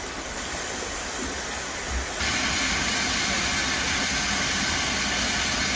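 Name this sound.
steam locomotive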